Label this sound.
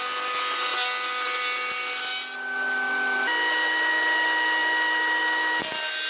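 table saw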